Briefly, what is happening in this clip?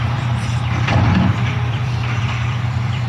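Mack LR side-loader garbage truck's diesel engine running steadily at a distance.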